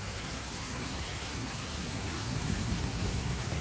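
Muddy flash-flood water rushing across a stony riverbed: a steady rushing noise with a low rumble, swelling slightly in the second half.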